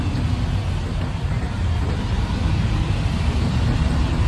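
Steady low rumble of street background noise, with no distinct strokes standing out.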